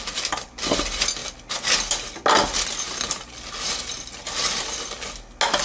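Kitchen tongs tossing cooked french fries in an air fryer's ceramic-coated basket: irregular scraping and rustling of the fries, with clinks of the tongs against the basket.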